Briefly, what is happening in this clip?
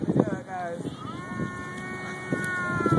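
A child's high voice: a few short vocal sounds.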